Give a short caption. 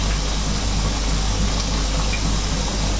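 Potato slices deep-frying in hot oil: a steady bubbling sizzle, with a few short sharp clicks.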